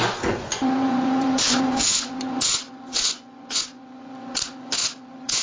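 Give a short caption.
Corded power tools dressing a weld on sheet-steel body panel.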